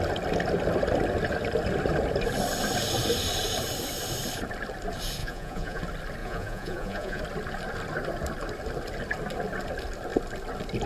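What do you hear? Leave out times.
Muffled underwater rushing heard through a camera housing.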